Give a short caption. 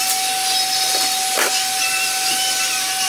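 Baking paper rustling and crinkling as it is pulled off the roll and laid onto metal baking trays, with scattered clicks and taps.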